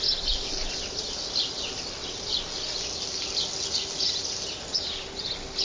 The birds get ready for a summer sunset, the insects as well, the youth orchestra is preparing for the evening concert and the gardener hosing the orchard trees.
מחוז ירושלים, ישראל, June 2022